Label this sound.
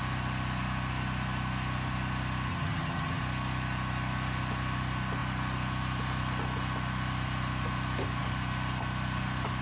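pressure washer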